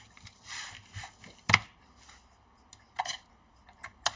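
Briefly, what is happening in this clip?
Precision screwdriver tightening the screws of a laptop's plastic bottom cover: irregular sharp clicks and taps of the tool bit and hands against the case, a few louder snaps among them.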